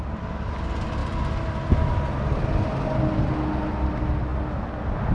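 Road traffic going by: a steady rumble with faint engine tones, and a single sharp knock about one and a half seconds in.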